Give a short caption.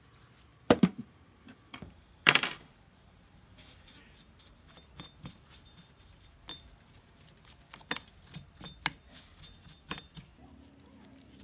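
Hand tools clinking and knocking on the metal and plastic parts of a dismantled, rusty Shindaiwa 685 chainsaw: a few sharp strikes spread well apart.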